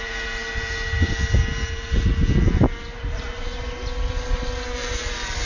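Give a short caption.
Radio-controlled scale Bell 47G model helicopter in flight.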